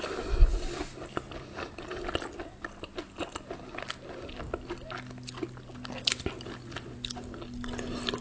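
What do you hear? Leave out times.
A person chewing and eating a meal of fish, rice and grilled vegetables by hand: soft, irregular chewing with small clicks and rustles of food being picked up and dipped.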